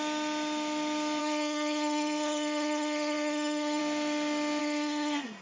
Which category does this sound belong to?
Sound effects > Other mechanisms, engines, machines